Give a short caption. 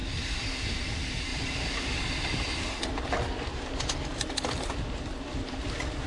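Mountain bike riding a dirt trail, heard from a handlebar-mounted camera: steady wind buffeting on the microphone and tyre rumble on dirt, with a steady hum.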